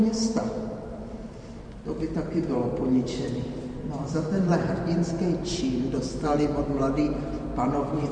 Gorlice, Vysehrad fortification underground system, Prague, Czech Republic - Inside the Gorlice
Excursion to the underground defense system of Vysehrad fortification. The Gorlice underground hall served in 18.century as a gathering place for troops, ammunition and food store. In recent history served as well as a bomb shelter and place to store vegetable - probably potatoes.
6 April 2012